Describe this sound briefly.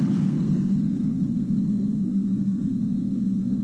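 Unexplained boom heard across the region, picked up indoors by a home camera's microphone.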